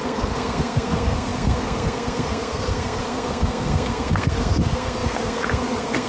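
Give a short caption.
Honeybee swarm in flight overhead: a steady, dense hum from thousands of bees on the wing, the sound of a colony swarming.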